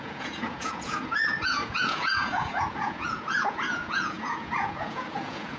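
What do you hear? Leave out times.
Labrador puppies whimpering and yipping.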